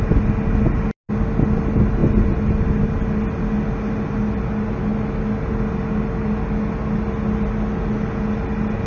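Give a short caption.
Boat engine running steadily: a constant low hum over a heavy rumble.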